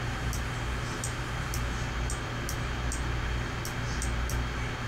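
Computer mouse clicking: about ten light, sharp clicks at irregular spacing, over a faint steady low hum.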